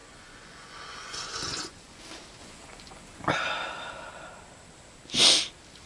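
A man sipping hot tea from a travel mug and breathing out heavily between sips, a few separate breaths; a short sharp sniff about five seconds in is the loudest sound.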